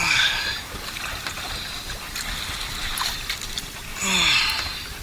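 Wind and choppy sea around a small outrigger boat, water washing against the hull, with two louder splashing surges about four seconds apart.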